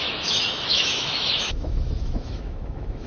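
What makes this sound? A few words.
vehicle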